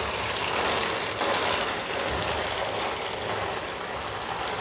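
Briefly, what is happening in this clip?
Boiled noodles deep-frying in a pan of hot oil: a steady crackling sizzle, much like rain, slowly getting quieter.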